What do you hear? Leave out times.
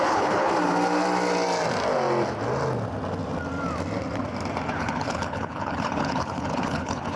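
Drag racing cars' engines idling at the starting line.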